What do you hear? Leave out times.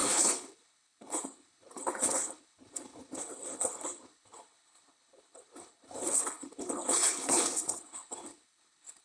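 Cardboard meal-kit box being opened with scissors.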